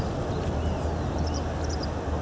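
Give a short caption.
Outdoor ambience: small birds chirping with short swooping calls over a steady low rumble, with the trotting horse's hoofbeats on the soft arena footing only faint.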